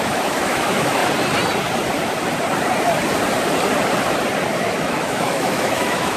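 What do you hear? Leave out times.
Small surf breaking and washing over sandy shallows in a steady rush, with faint distant voices of people in the water.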